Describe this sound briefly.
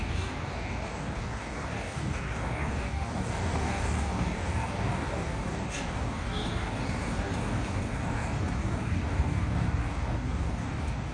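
Busy road traffic: a steady rumble of passing vehicles.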